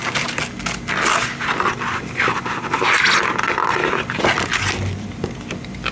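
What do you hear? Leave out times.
Glossy pages of a large photobook being handled and turned: paper rustling and sliding in irregular crackly spells.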